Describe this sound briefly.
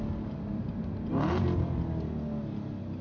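Supercharged 6.2-litre V8 of a 2018 Chevrolet Camaro ZL1 with its secondary catalytic converters deleted, pulling hard with the exhaust note rising.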